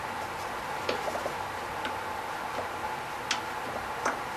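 A few faint, widely spaced clicks as a spark plug boot is pushed onto and worked on the end of a spark plug, testing whether its squeezed metal terminal now grips the plug tighter.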